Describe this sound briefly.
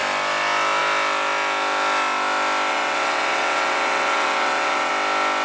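Makita high-speed polisher motor running steadily as its orange cloth buff cuts an aluminum truck wheel with compound.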